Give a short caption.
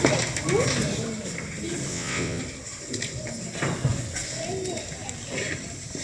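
A quiet pause in a live stage play: faint, indistinct voices murmuring in a hall over steady hiss, with a few soft knocks.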